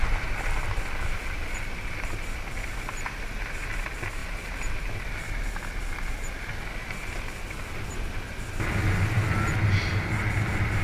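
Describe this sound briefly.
Fat bike rolling along a tarmac path: a steady rumble of tyre noise mixed with wind on the microphone.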